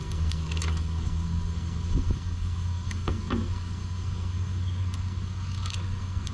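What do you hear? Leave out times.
Hand wire strippers clicking and snapping a few times as insulation is pulled off the wire ends, over the steady low hum of an engine running.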